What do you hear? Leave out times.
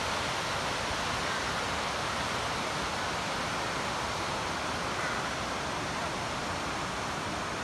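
Steady rush of a fast, stony mountain river, the Shaliganga.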